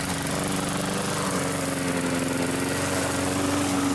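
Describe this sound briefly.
Weed Eater 22-inch push mower's 3.75 hp engine pull-started on fresh fuel after running dry.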